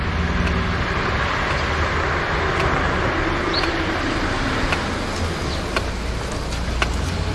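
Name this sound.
outdoor ambience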